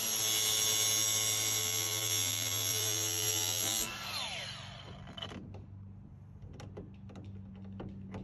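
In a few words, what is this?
angle grinder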